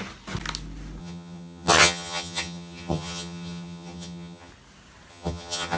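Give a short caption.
Small objects being crushed under a sneaker's sole: a run of crunching and crackling with scattered sharp snaps.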